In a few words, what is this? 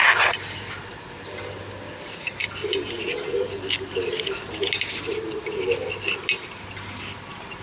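pocket watch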